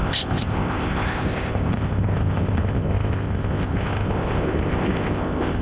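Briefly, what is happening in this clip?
Wind rushing over the microphone of a phone mounted on a moving motorcycle, mixed with the running of the motorcycle and the train alongside, a steady loud noise.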